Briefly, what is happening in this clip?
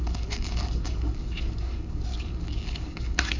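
A stack of football trading cards being flipped through and shuffled by hand: light rustling and soft clicks of card edges.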